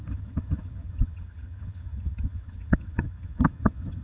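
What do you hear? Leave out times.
Wind buffeting the camera's microphone as a steady low rumble, with irregular crunching footsteps and scuffs on a dirt and stone hiking trail.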